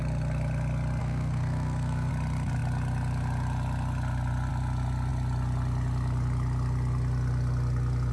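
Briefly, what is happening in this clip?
Ford Bronco 2.7 L twin-turbo V6 with its muffler deleted, cold-started: the starter cranks briefly.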